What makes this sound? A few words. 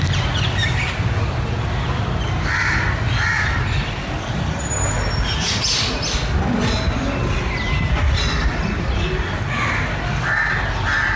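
crow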